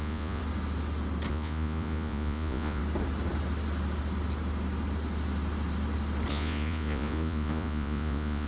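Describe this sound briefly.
Diesel engine of a Crane Carrier garbage truck with a Leach rear-loader body running steadily.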